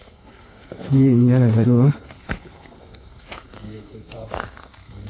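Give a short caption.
Insects droning steadily at a high pitch, with light footsteps over loose brick rubble.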